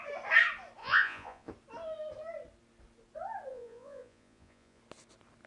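A baby squealing and laughing, then babbling in two shorter high-pitched calls; a single sharp click about four and a half seconds in.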